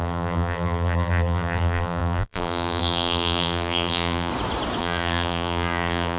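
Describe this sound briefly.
Outdoor ambience with birds calling in short repeated series over a steady hiss.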